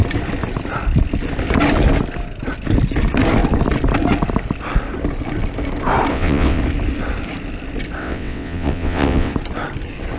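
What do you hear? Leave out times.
Diamondback Mission 1 mountain bike descending a dirt singletrack at speed: knobby tyres rolling over dirt and the bike rattling and clattering over bumps, with wind rushing on the microphone. A steady low hum runs under the rattles.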